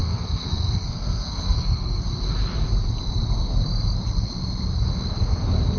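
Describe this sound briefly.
Evening insect chorus of crickets trilling steadily at two high pitches.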